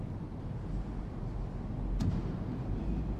Prague, Czech Republic - Church of st. Antonin at Strossmayer square
Early evening at the Square of Strossmayer, in front and inside of the church of St Antonín Paduánský, The church was founded in the beginning of 20th century. First official name in 1908 was Bubenské Square, however was called In front of the church.